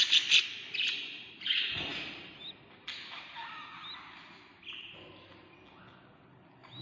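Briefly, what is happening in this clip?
Several budgerigar nestlings, about 16 days old, making hungry begging calls.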